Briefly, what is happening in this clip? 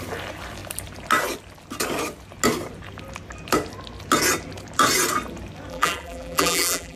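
Metal spatula stirring and scraping a thick mustard-paste curry of pointed gourd in a metal kadai.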